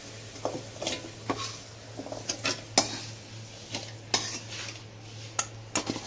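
Metal spoon scraping and clinking against a steel kadai and a steel bowl as fried potato pieces are scooped out, in irregular clanks throughout. A steady low hum runs underneath.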